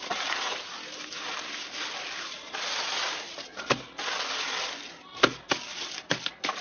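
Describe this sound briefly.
Damp red dirt being squeezed and crumbled by hand into a tub of wet mud, the clumps falling and breaking apart: a continuous crumbling noise full of small sharp clicks.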